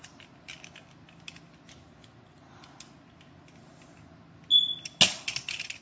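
Handling noise close to the microphone: faint scattered ticks over a low steady hum, then near the end a short high beep, a sharp knock and a quick rattle of smaller clicks and knocks.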